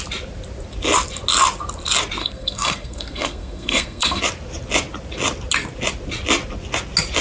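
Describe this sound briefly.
Close-miked eating: chewing with crunchy bites of fried puri and many small wet mouth clicks, steady through the whole stretch.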